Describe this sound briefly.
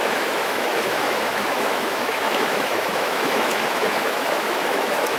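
Shallow stream running over stones.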